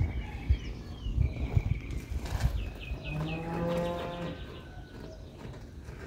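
A cow gives one long, low, steady moo about three and a half seconds in, lasting just over a second. Small birds chirp faintly around it, with a quick run of four high chirps just before the moo.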